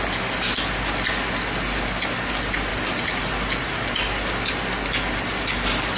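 Close-up chewing of rice and rendang with the mouth full: small wet mouth clicks and smacks at an uneven pace, about one or two a second, over a faint steady low hum.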